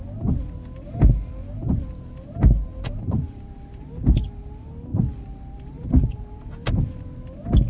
Peugeot 206 - Windscreen Wiper
car, 207, vehicle, peugeot